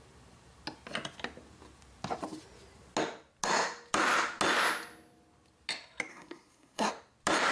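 Hammer driving a steel punch to knock a ball bearing out of a DLE 55 engine's crankcase half, metal on metal. A few light handling clicks come first. From about three seconds in there are about ten sharp, short-ringing taps.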